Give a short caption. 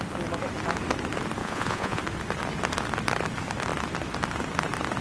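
Steady rain falling, a dense patter of drops on hard surfaces.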